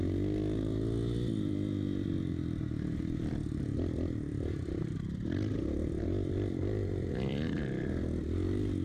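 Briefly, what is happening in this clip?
Kawasaki KLX150 dirt bike's single-cylinder four-stroke engine running under way, its pitch rising and falling as the throttle is opened and closed.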